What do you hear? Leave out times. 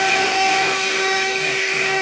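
High-speed spindle of a MillStep PAX6050V2 CNC milling machine running with a steady high whine while an end mill cuts a pocket in a plastic plate. A steady hiss lies under the whine.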